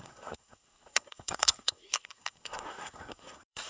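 Rapid, irregular clicks, knocks and rattles close to the microphone, the sound of the camera being handled over river stones. The sound cuts off abruptly near the end.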